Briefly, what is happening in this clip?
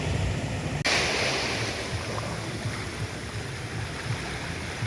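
Small sea waves washing up a sandy shore, with wind on the microphone.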